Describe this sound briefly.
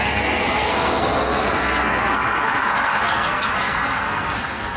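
Road traffic.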